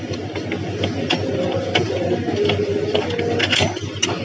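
Several light metallic clicks, the loudest near the end, as a processor is seated in the motherboard's LGA775 socket and the socket's metal load plate and retention lever are pressed shut.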